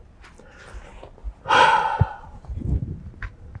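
A person sighs once, a short breathy exhale about halfway through.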